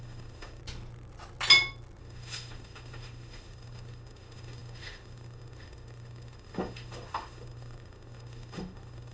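Kitchen handling noises: a sharp metallic clink that rings briefly, about two seconds in, then a few softer knocks later on, over a steady low hum.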